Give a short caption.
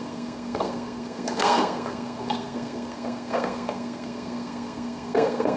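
Scattered plastic knocks and clicks as a toner cartridge is handled and slid into its bay in a Ricoh Aficio 2238C copier.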